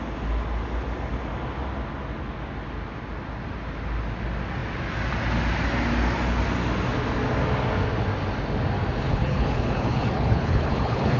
Hügelstraße, Dornbusch, Frankfurt am Main, Deutschland - Hügelstraße 115, Frankfurt/Main - traffic at night
Hügelstraße 115, Frankfurt/Main - traffic at night. Recorded from window. [I used the Hi-MD-recorder Sony MZ-NH900 with external microphone Beyerdynamic MCE 82]